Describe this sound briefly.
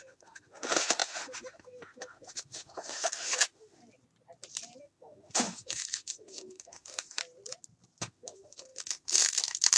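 Foil trading-card pack wrappers being torn open and crinkled by hand. The tearing and rustling come in irregular bursts.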